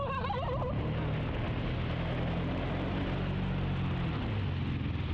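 Jet ski engine running steadily at speed while towing, over the rush of wind and churning wake water. The engine note rises slightly in the middle and settles again.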